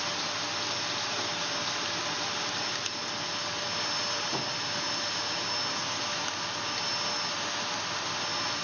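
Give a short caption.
Steady whirring of a running motor, with a constant high-pitched whine over it.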